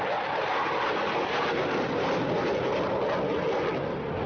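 Fighter jet flying a display pass overhead: loud, steady jet engine noise.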